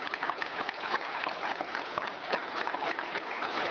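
A small group of people applauding with dense, irregular hand clapping that thins out near the end.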